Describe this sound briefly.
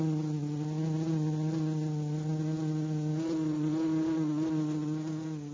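A fly's buzzing drones on continuously, its pitch wavering slightly.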